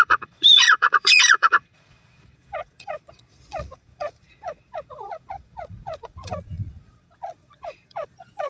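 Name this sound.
francolin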